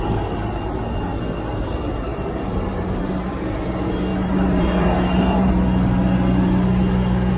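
Airport shuttle bus running while it waits with its doors open, a steady low hum that grows louder about halfway through as it is approached, over a steady roar of apron noise.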